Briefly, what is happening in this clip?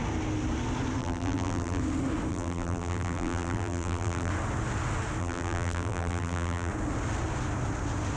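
Snowmobile engine running at trail speed under a steady loud rush of noise.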